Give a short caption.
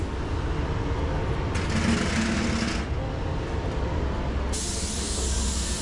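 Iwata WS-400 Series 2 spray gun spraying silver metallic base coat, a compressed-air hiss.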